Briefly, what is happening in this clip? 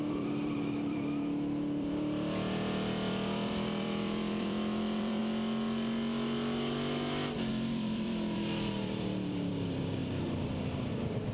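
Race car engine heard from inside the cockpit at racing speed.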